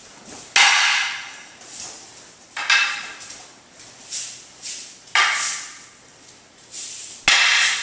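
Wooden jo staffs knocking sharply together in aikido weapons practice, about half a second in and again near the end, with several shorter rustling, rushing bursts of movement between the knocks.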